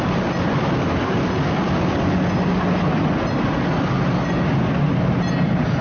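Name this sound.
diesel train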